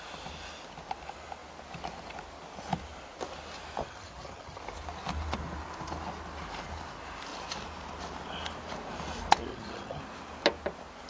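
Small clicks and knocks from a recoil starter's metal housing and pulley being handled and pressed down against a plastic truck bedliner, with two sharper clicks near the end, over a low steady rumble.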